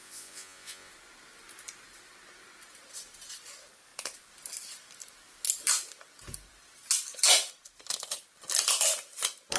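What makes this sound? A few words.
packing tape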